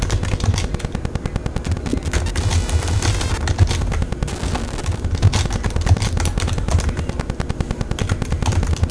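Typing on a computer keyboard: irregular runs of small key clicks, over a low steady hum.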